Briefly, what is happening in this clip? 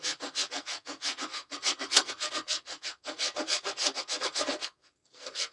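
A wax candle being grated on a metal box grater.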